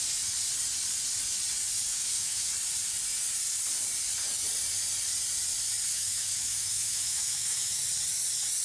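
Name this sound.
spray can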